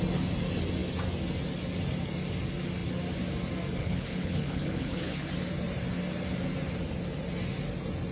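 Steady roar and hiss of a gas burner under an iron tawa, with oil sizzling as a masala-coated pomfret is turned, over a constant low hum.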